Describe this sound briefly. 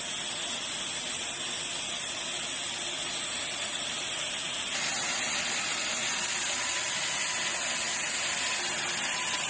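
Aluminium rod breakdown wire-drawing machinery running: a steady loud mechanical drone under a strong hiss, its tone shifting abruptly a few times.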